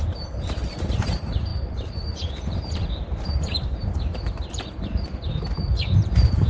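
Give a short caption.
Great tits pecking and hopping on a wooden feeder tray of loose seed: many quick taps and clicks of beaks and feet on wood and husks, with brief wing flutters as birds land and leave.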